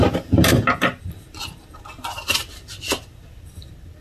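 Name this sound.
plastic wrapping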